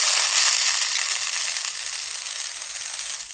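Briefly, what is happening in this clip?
Canary seed mix poured from one plastic tub into another.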